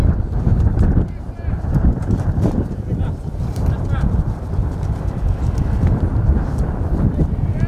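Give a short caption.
Outdoor football match sound dominated by wind buffeting the camera microphone, with a few sharp knocks and faint, distant shouts from the pitch.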